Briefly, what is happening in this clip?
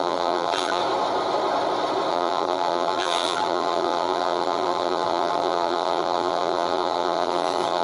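A DCC sound decoder's recording of a Class 58 diesel locomotive's engine running at idle, played through the model's small speakers.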